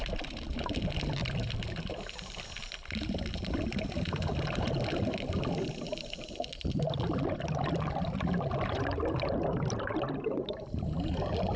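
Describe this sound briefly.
Diver's exhaled air bubbling from the regulator, heard underwater.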